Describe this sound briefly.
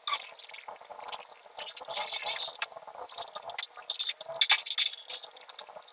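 Hand work on PP-R plastic water-pipe fittings.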